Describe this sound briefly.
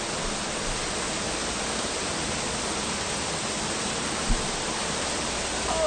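Water of a public fountain's man-made waterfall pouring over a rock face into a pool, a steady, loud rush.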